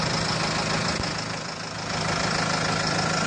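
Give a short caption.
New Holland T4.95 tractor's diesel engine running steadily at idle, a constant low hum under an even noisy drone.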